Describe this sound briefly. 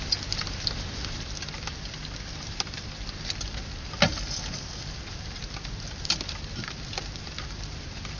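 Hedgehog feeding: faint, scattered clicks and crunches of chewing and nosing about at the food, with a few sharper clicks now and then, over a low steady hum.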